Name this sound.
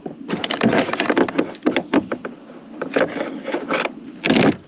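handling noise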